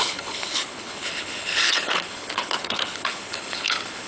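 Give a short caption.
Discs and a plastic Blu-ray case being handled: a run of sharp plastic clicks and taps, with a few short rustles, as the discs are turned in the hands and pressed onto the case's centre hub.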